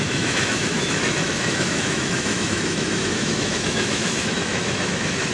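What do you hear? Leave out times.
Freight train of coal cars rolling past, a steady noise of steel wheels running on the rails.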